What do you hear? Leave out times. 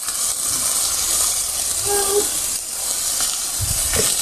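Shredded cabbage and onion sizzling steadily in an oiled frying pan over high heat, the fry nearly done.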